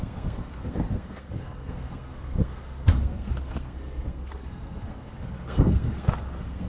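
A steady low rumble of wind on the microphone over open water, with two sharp handling knocks, about three and five and a half seconds in.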